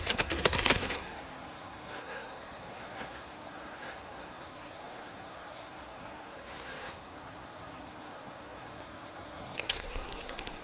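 A steady, thin high-pitched whine over faint outdoor night ambience. Bursts of crackling come at the start and again near the end.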